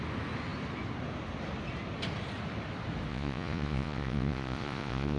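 Ocean surf breaking on a rocky shore, a steady rushing wash of water, with wind buffeting the microphone in low gusts that grow stronger near the end. A brief click sounds a little before the middle.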